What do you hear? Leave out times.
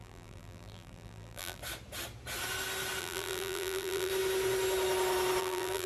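Cordless drill driving a screw into the wooden sides of a box: three short trigger blips.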